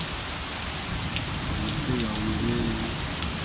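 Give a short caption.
Heavy rain pouring down steadily, with many separate drops ticking on hard surfaces.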